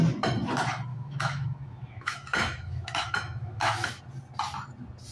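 Metal spatula scraping and knocking against a nonstick frying pan as fried rice is scooped out into a bowl: a string of irregular scrapes and clinks, the sharpest about two and a half seconds in.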